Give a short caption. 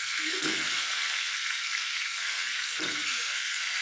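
Diced potato sizzling as it fries in oil with onion-tomato masala in a metal kadhai. A metal ladle stirs it, with a few sharp taps and scrapes against the pan.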